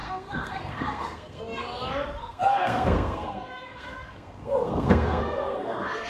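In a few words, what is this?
wrestling slam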